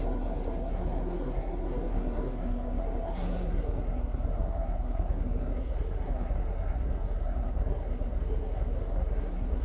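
Airport shuttle bus idling with a steady low engine rumble, heard from inside the bus, with one short hiss of released compressed air about three seconds in.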